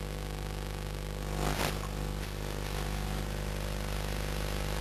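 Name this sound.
electrical hum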